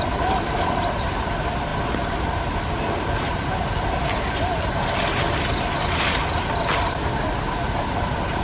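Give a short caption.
Outdoor ambience of steady, droning insect trilling with scattered short bird chirps. Occasional rustles and steps of someone walking through dense brush.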